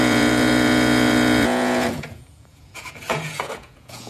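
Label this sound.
espresso machine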